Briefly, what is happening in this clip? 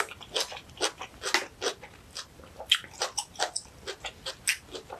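Close-up eating sounds of a person chewing young-radish kimchi and rice soaked in seaweed soup: wet smacks and crunchy chewing clicks in quick succession.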